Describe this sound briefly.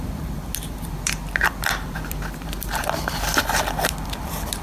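Hands rummaging in a cardboard box lined with tissue paper and foam packing peanuts: scattered small clicks and light rustling.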